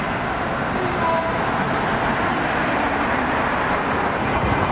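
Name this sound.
ambulance siren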